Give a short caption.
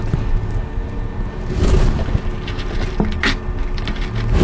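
Paper scraping and rustling as bar magnets are slid about beneath a sheet covered in iron filings, the filings shifting into new patterns.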